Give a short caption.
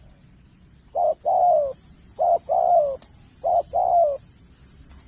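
Male spotted dove cooing: short, repeated coos in runs of several notes.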